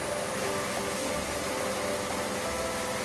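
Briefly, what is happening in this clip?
Pressure washer running.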